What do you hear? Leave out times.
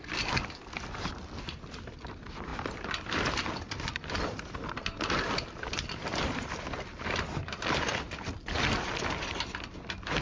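Stiff sailcloth rustling and crumpling as the sail is handled at the mast, with rope and sail fittings scraping and knocking against it, coming and going irregularly.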